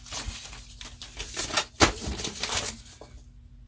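Irregular rustling and handling noises from hands at a work bench, stopping about three seconds in.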